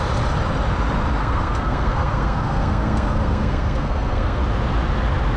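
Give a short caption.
Steady wind and rolling noise on a bicycle-mounted action camera while riding alongside city traffic.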